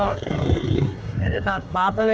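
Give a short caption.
A man talking close to the microphone, over a steady low outdoor rumble.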